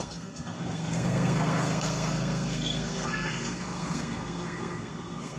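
A motor vehicle's engine passing, growing louder about a second in and fading away toward the end.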